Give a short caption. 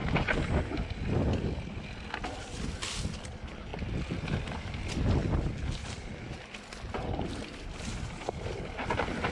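Mountain bike descending a rough downhill trail: wind rushes over the microphone while the tyres run over dirt, and the bike rattles and knocks over bumps in frequent sharp clicks.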